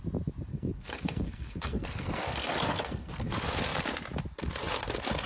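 Loose steel nuts, bolts and metal fittings clattering and clinking against each other as a hand rummages through a toolbox drawer: a busy, uneven run of many small clicks and knocks.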